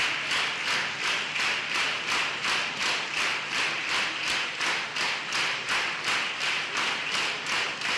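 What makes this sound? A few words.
audience applause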